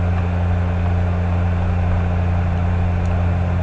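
Steady low hum with a faint hiss under it, the background noise floor of the recording.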